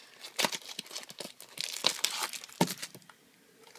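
A small cardboard box being opened and a carrying case in clear plastic wrap slid out and handled: irregular crinkling and rustling with sharp clicks, loudest around two seconds in.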